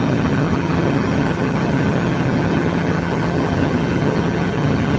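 Aquarium pump running: a steady low hum with an even hiss.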